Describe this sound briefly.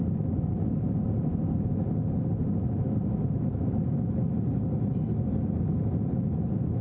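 Steady cabin noise inside an Airbus A321-200 airliner: the twin jet engines and airflow make an even low rumble, with a faint steady hum above it.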